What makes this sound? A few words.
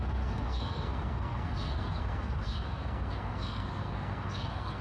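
bird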